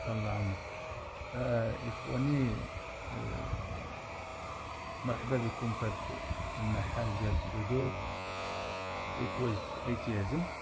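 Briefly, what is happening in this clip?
Handheld electric paint spray gun running steadily with a whine while spraying paint onto a steel gate panel. Men's voices talk on and off over it.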